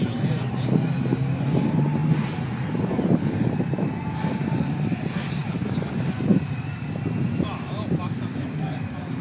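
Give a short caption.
Car engines running in a steady, continuous din, with indistinct crowd chatter over it.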